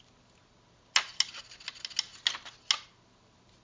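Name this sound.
painting supplies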